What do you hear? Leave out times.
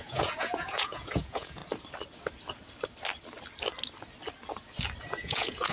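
Fingers squishing and mixing rice with egg curry gravy on a banana leaf, with irregular wet clicks and smacks.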